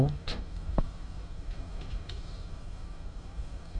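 Computer mouse clicks: two distinct clicks in the first second, the sharper one about a second in, then a few faint ticks, over a steady low hum and hiss.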